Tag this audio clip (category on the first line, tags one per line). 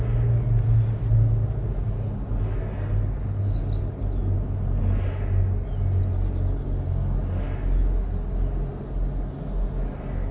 Soundscapes > Indoors
biennale
bird
birds
drone
exhibition
field-recording
low-frequency
metal
metallic
museum
nature
rumbling
spring